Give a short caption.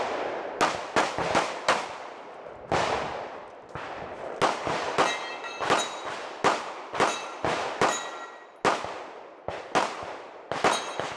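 Pistol fire on a 3-gun stage, about forty shots in quick pairs and strings, with steel targets ringing with a clang after many of the hits.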